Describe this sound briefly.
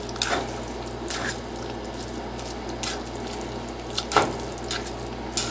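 Noodles in sauce being stirred with a plastic spoon in a saucepan, making faint wet squishing sounds, with a few light clicks of the spoon against the pan.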